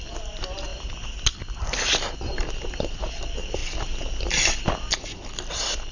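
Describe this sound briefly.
Close-miked chewing and wet mouth clicks while eating curry and rice by hand.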